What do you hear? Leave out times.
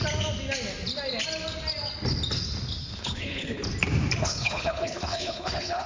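Basketball bouncing on a wooden gym floor during play, with players' voices calling out, echoing in a large gymnasium hall.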